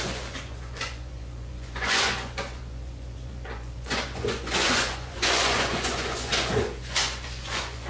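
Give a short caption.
Someone off to one side rummaging to find a paper receipt: irregular rustles, knocks and scrapes.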